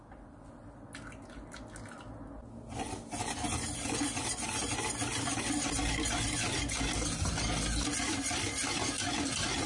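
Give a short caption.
Wire whisk beating a runny chocolate mixture in a stainless steel pot.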